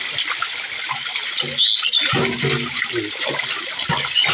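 Pond water splashing and sloshing as a fishing net is hauled through it, with many small, quick splashes.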